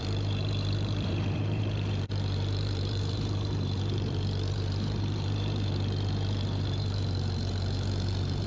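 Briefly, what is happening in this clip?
1942 Farmall H tractor's four-cylinder engine running steadily under way, pulling a brush hog through tall grass.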